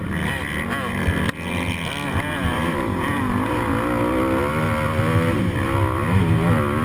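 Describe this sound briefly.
Motocross bike engine revving up and down as the rider works the throttle and gears, with short drops when the throttle is cut. Wind rushes over the helmet-mounted microphone.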